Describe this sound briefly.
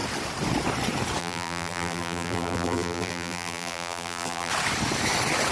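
Small waves breaking and washing up a sandy beach, with wind buffeting the microphone.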